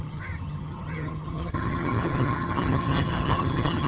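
Two short bird calls over a low background, then from a sudden cut just under two seconds in, the steady wind and road noise of a moving motorcycle, with a faint steady whine.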